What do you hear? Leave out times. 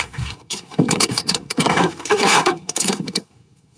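Pipe wrenches gripping and turning a brass fitting on a copper pipe: metallic clicks, clinks and scrapes in irregular clusters, with short quiet gaps between them.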